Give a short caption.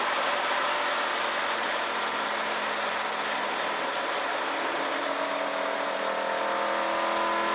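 Stock car V8 engine at racing speed, heard from inside the car.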